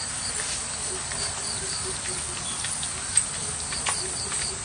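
Insects chirring: a steady high-pitched drone with rows of short, evenly repeated chirps. A few light clicks are scattered through it, one sharper about three and a half seconds in.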